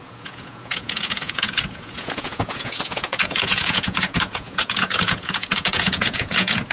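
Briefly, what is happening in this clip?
Small steel parts clicking and tapping as a brake cable guide is fitted into a drum brake backing plate and the cable's threaded end fitting is turned in with a wrench: irregular light metallic clicks.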